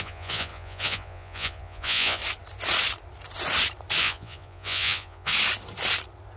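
Broom sweeping snow out of a small-gauge track switch, brushing over the rails and ties in quick strokes, about two a second. The strokes stop about a second before the end.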